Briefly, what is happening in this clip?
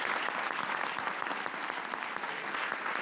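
Audience applauding.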